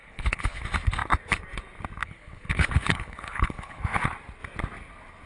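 Busy crowd of cyclists handling road bikes: irregular clicks and knocks of bikes and shoes on the floor over a noisy background.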